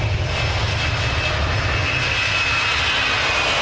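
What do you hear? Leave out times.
Boeing 767-300's twin General Electric CF6-80C2 turbofans at takeoff thrust.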